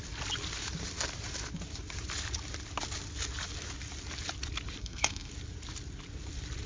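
Hands scraping and patting loose, damp soil, with scattered small crackles and crunches.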